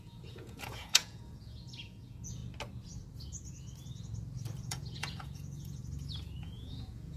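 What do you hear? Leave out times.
Birds chirping over a steady low background hum, with scattered metal clicks as a hand wrench works the bolts of the scooter's side cover.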